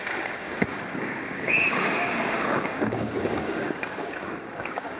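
Ice hockey play: skate blades scraping the ice, with sharp stick and puck clacks, the sharpest a little under a second in, and a louder stretch with a brief high call about two seconds in.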